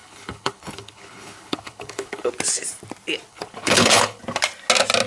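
Plastic clicks and knocks of a Brita filter bottle and its lid being handled right by the microphone, with a loud rubbing noise a little past three and a half seconds in.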